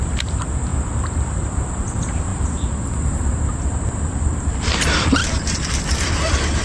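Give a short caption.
Wind rumbling on the microphone and choppy water lapping against a kayak hull, with a few light clicks.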